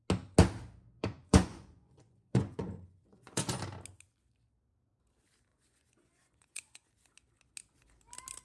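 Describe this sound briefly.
Hammer blows on a drift punch driving in the pin that holds the gear on a TH350 transmission governor's shaft: a series of sharp metallic taps, several in quick pairs.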